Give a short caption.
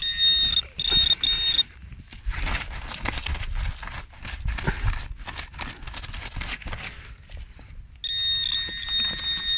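Metal-detecting pinpointer beeping in short bursts.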